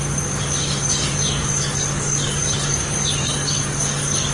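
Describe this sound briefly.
Steady insect chorus of crickets or katydids.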